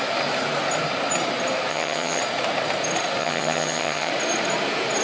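Steady whirring of radio-controlled model trucks' electric drive motors and gearing as they climb a ramp.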